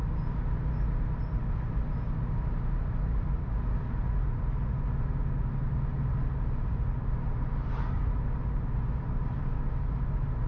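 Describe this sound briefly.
Steady low road and tyre rumble heard inside a Citroën's cabin as it drives along a worn, patched forest road.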